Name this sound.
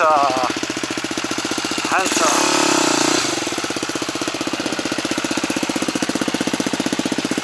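dirt bike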